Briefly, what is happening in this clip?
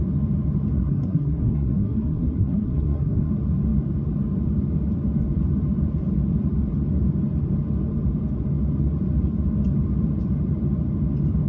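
Cabin noise of a Boeing 737-800 with CFM56 engines, taxiing slowly to a stop at the gate: a steady rumble from the engines at idle.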